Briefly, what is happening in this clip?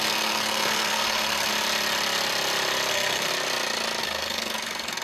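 Wilesco D21 toy steam engine running fast with a rapid, steady mechanical beat.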